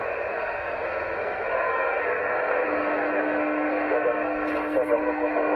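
Uniden Grant LT CB radio's speaker putting out steady static on channel 6 (27.025 MHz). About two and a half seconds in, a steady low tone joins the hiss, and a few brief warbles come through near the end.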